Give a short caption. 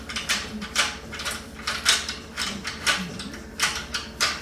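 A small hand tool turning a bolt at the corner of a metal cart frame.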